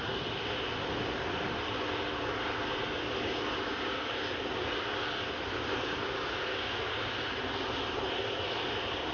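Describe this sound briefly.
Airbus A330-243F cargo jet's Rolls-Royce Trent 772B turbofans running steadily at low taxi power, a loud whine over a rumble.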